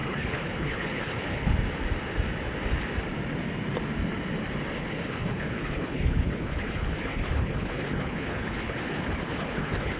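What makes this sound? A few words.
wind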